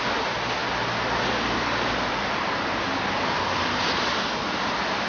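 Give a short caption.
Steady rushing street noise: wind on the microphone mixed with traffic, with a coach bus's diesel engine running low beneath it as the bus starts to pull away.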